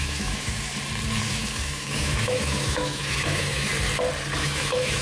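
Raw chicken pieces sizzling in hot oil with onions in a coated pot. From about two seconds in they are stirred with a wooden spatula, which knocks against the pot several times.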